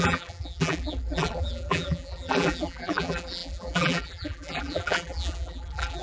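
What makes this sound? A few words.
hoe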